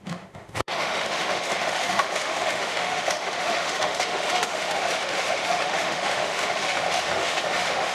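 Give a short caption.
A few handling knocks and clicks.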